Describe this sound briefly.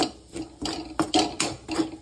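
Metal spatula knocking and scraping against a metal wok as noodles are tossed and stir-fried.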